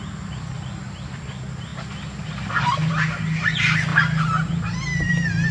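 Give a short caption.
Macaques calling in the trees.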